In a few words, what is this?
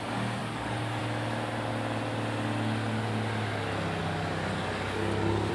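truck engine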